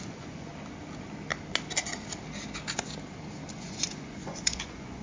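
Thin plastic Snakebite Hardcore dart flight being bent and handled between fingers, giving a handful of faint crinkling clicks scattered through the middle seconds.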